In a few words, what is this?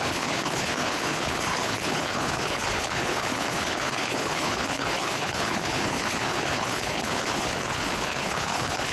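rain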